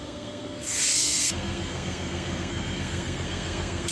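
A sharp burst of hiss lasting under a second, about a second in, then a steady low machine hum that starts as the hiss cuts off, with a single short click near the end.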